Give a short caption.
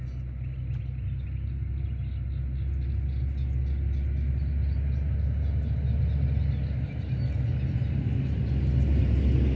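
Small birds chirping over a low background rumble.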